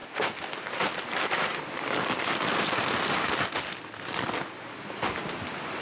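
Plastic packaging crinkling and rustling as it is handled in and around a cardboard box, a dense crackle that is loudest in the middle, with a sharp click near the end.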